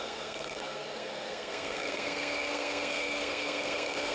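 Sunbeam electric hand mixer running, its beaters whipping butter and eggs in a glass bowl: a steady motor hum that steps up slightly in pitch about two seconds in, with a brief rattle about half a second in.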